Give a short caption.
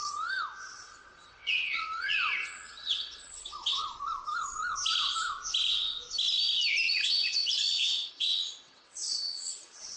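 Birdsong: several birds chirping and trilling in high, quick phrases.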